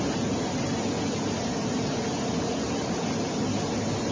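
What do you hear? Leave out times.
Navy helicopter hovering low over the sea: a loud, steady roar of its turbines and rotor that does not let up.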